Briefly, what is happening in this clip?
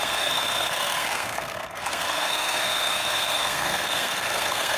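Small Poulan electric chainsaw running at speed and cutting into a dead oak trunk, a steady high whine over the noise of the cut.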